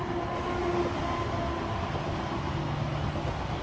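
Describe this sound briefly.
SBB electric passenger train passing at speed, wheels running on the rails with a steady whine from its electric drive.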